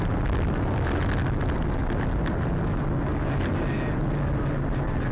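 A car driving on a snowy, slushy highway, heard from inside the cabin: steady engine and tyre noise with a low hum underneath.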